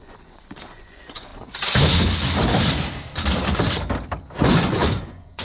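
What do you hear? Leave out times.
Metal frame and cardboard boxes being shifted around inside a steel dumpster: irregular knocks, clanks and thuds.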